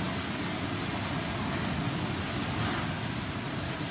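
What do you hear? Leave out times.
Super-cyclone wind and very heavy rain at full strength.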